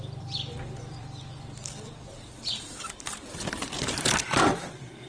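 A low hum fading out, then rustling with a run of sharp clicks and knocks, loudest near the end.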